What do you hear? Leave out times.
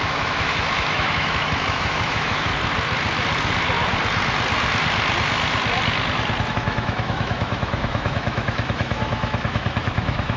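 Fordson Super Dexta tractor's three-cylinder diesel engine running steadily with a low, even throb.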